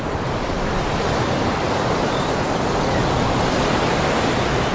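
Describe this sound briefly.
Ocean surf washing steadily onto a beach, mixed with wind, its level slowly swelling and easing.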